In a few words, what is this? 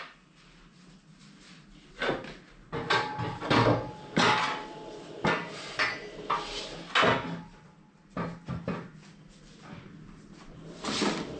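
loom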